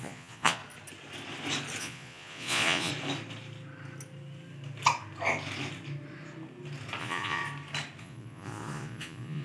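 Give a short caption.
Plastic baby walker moving on a hard floor: scattered clicks and small rattles from its wheels and frame.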